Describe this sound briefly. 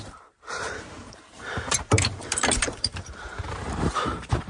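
Icicles being broken off a roof edge by hand, clinking and shattering.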